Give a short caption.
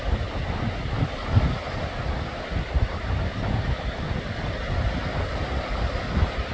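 Wind buffeting the microphone in irregular gusts over the steady wash of small sea waves.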